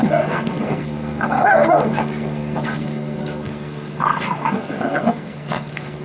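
Dogs playing together, with a short, wavering, high-pitched dog vocalization about one and a half seconds in and a few briefer ones around four to five seconds in.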